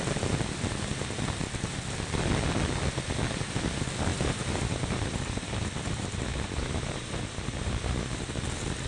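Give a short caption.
Triumph Tiger 955i's three-cylinder engine pulling the motorcycle along on the move under heavy wind rush at a mirror-mounted camera.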